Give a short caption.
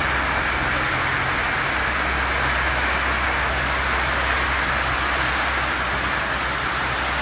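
Steady rain drumming on a corrugated metal roof: a constant, even hiss.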